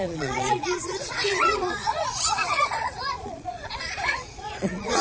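A group of children shouting and chattering as they play, several high voices overlapping at once.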